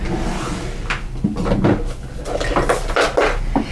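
A few quiet knocks and clicks of things being moved about by hand while a boxed bottle of ink is fetched, the loudest couple near the end.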